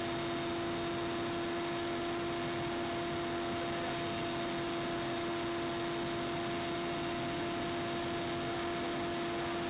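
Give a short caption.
Steady helicopter cabin noise: an even hiss with a constant mid-pitched whine that does not change.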